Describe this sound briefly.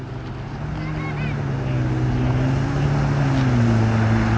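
Stand-up jet ski engine running under throttle and growing steadily louder as the craft comes closer.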